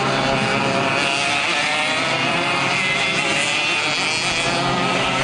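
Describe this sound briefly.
Several KF2 karts' 125 cc two-stroke engines running at high revs as a pack races past, their pitches overlapping and wavering as the drivers come through the corners.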